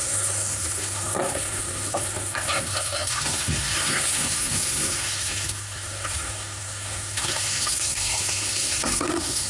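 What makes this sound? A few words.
water tap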